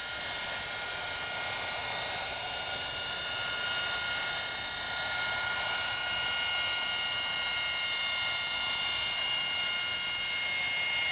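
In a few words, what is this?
jet engine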